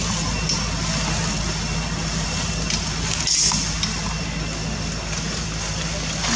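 Steady outdoor background noise with a low hum, broken by a faint click about half a second in and a brief, louder rustle a little past halfway.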